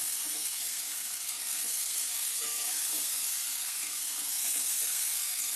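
Rui fish pieces, potatoes and spice paste sizzling steadily in hot oil in a kadai, stirred and turned with a metal spatula that scrapes and knocks against the pan. This is the koshano stage: the masala is being fried down in oil before water is added.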